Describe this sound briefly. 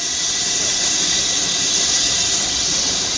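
Steam locomotive hissing.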